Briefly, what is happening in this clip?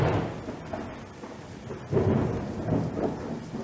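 Thunderstorm: steady rain with several rolls of thunder.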